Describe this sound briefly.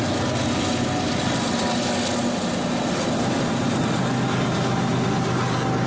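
Freight train rolling past with steel wheels clacking over the rail joints.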